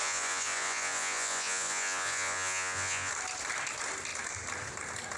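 An audience applauding, a dense patter of many hands clapping that fades over the last couple of seconds.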